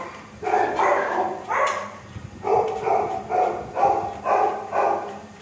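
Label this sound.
dog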